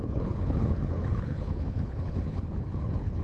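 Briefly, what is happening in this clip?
Honda Africa Twin parallel-twin engine running steadily at low speed, heard from on the bike.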